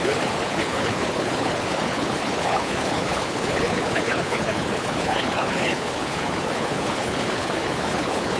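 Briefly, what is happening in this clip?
River rapids: white water rushing steadily over rocks in a loud, even noise.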